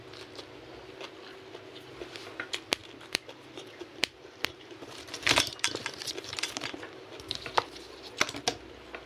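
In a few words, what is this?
cat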